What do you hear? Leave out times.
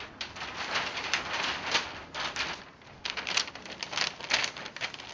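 A stack of paper documents being gathered and leafed through, a dry rustling with many small crackles.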